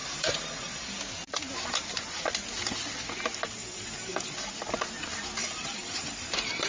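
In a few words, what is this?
food packaging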